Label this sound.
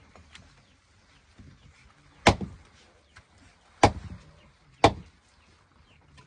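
knocks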